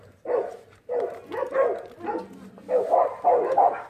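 Dogs barking repeatedly. The barks are scattered at first, then come about three a second near the end.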